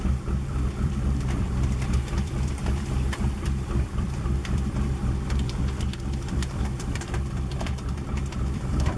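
A fishing boat's engine running steadily with a low hum, with scattered sharp ticks and splashes of water over it.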